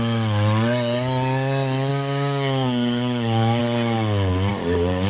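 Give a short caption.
Two-stroke chainsaw running hard under load as it cuts into a large tree trunk.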